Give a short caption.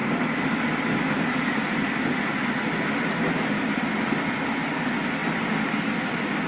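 Keikyu electric train running along the line, heard from inside the car: a steady rumble of wheels and running gear, with a faint steady high whine above it.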